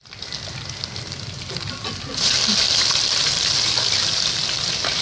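Fish frying in hot coconut oil in a kadai, the oil sizzling with scattered crackles. The sizzle starts faint and turns much louder about two seconds in.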